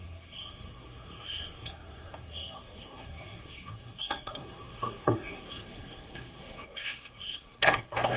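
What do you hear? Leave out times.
Round file rasping inside a metal ferrule ring clamped in a bench vise, smoothing and enlarging its bore.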